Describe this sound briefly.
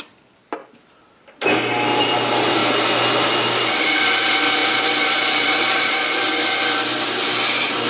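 Bandsaw cutting a thin strip off a board, its steady motor hum under the noise of the blade in the wood.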